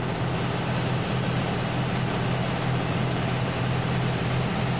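Linear vibrating screen running at the start of a cashew screening test: a steady, loud machine hum with an even noise over it, unchanging throughout.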